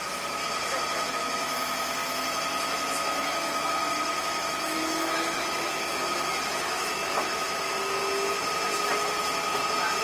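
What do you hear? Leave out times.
JR Central 211 series 5000-subseries electric train pulling away from a station: the motor whine rises slowly in pitch as it picks up speed, over a steady high hum and the running noise of the wheels on the rails.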